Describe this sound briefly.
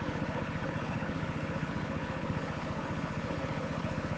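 A small engine running steadily with an even, fast chugging beat. It is the kind of engine that drives the water pump used to drain a fish pond.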